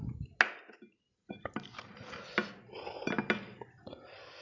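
A steel spoon and bowls clinking in a run of sharp clicks and taps as food is served, after a dull thump at the very start.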